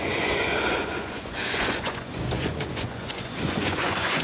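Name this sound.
thuds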